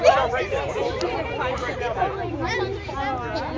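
A group of girls chattering and talking over one another, several voices at once with no single speaker standing out.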